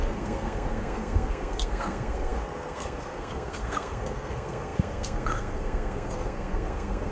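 Mouth sounds of a person biting and chewing crisp raw vegetables close to the microphone: a few sharp, separate crunches starting about one and a half seconds in, over a steady low background hum.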